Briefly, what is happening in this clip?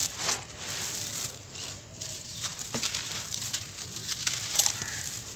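Dry sand-cement lumps crushed and crumbled by hand, with a gritty crunch as they break and a hiss of crumbs and dust falling back onto the heap.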